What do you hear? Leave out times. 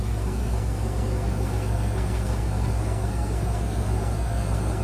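Steady low hum with a couple of faint clicks.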